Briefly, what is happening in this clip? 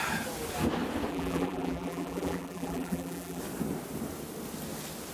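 Torrential rain pouring down in a severe thunderstorm, with thunder rumbling.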